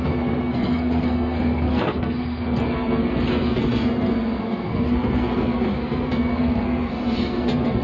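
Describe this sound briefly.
GEU-40 diesel-electric locomotive under way, heard from inside its cab: a steady engine and rail drone with a constant hum, broken by a few sharp clicks.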